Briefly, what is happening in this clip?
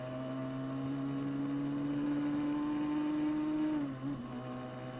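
Brabham BT21 one-litre Formula 3 racing engine pulling hard under full acceleration, heard faintly from the onboard camera.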